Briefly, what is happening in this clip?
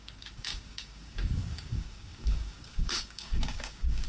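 Multimeter test probes and leads being handled, with small plastic clicks and taps.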